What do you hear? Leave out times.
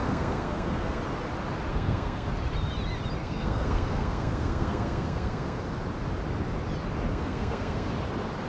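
Waves breaking on a beach with wind.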